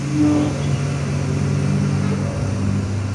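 Diesel locomotive engine idling: a steady low hum whose pitch drops slightly about two and a half seconds in.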